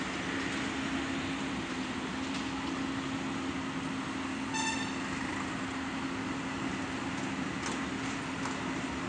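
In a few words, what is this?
excavator engine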